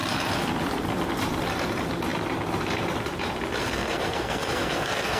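Wheels of a rolling suitcase rattling steadily over a paved street, fading gradually as the suitcase is pulled away.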